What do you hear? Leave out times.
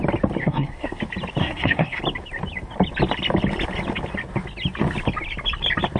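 Rhode Island Red chicks peeping continuously, many short high chirps overlapping one another, with scattered soft knocks and rustles beneath them.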